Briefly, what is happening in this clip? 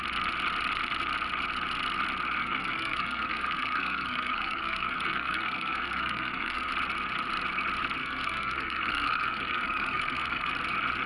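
ATV running as it rides along.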